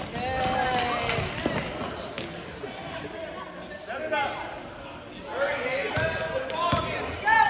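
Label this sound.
basketball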